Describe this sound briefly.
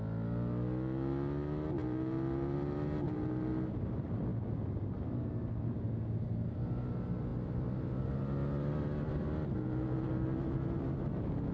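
2021 KTM 1290 Super Duke R's V-twin engine on its stock exhaust, heard from the rider's helmet.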